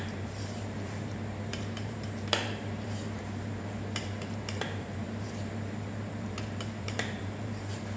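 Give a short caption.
A kitchen knife tapping against the work surface each time it cuts through the soft semolina-and-cheese rolls.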